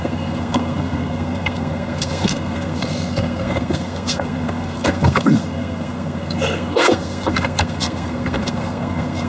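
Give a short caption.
Plastic parts of a UV nail-dryer lamp unit being handled and taken apart.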